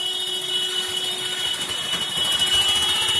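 Potato patties frying in shallow oil on a large iron griddle (tawa), sizzling, under a steady high-pitched whistling tone.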